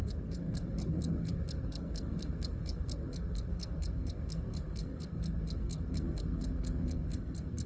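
Restored fusee pocket watch running, its movement ticking faintly and evenly at about five ticks a second.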